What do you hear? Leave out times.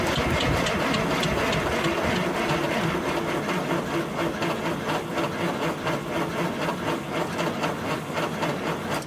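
Cold 8V71 Detroit two-stroke V8 diesel cranking on its starter after a shot of ether, with a steady rapid rhythm.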